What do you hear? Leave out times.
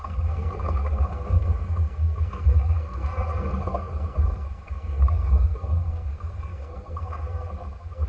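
Shallow water lapping and sloshing against a small trimaran's hull right at the waterline, heard as an uneven low rumble that surges irregularly, with a few small knocks.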